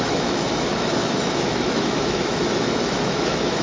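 Steady room noise: an even hiss and hum that holds level throughout, with no distinct sounds in it.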